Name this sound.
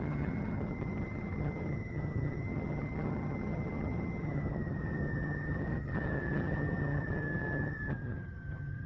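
model aircraft motor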